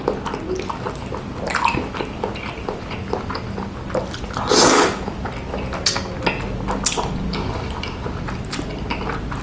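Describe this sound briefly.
Close-miked eating: spicy rice vermicelli slurped into the mouth and chewed, with wet smacking and chewing throughout.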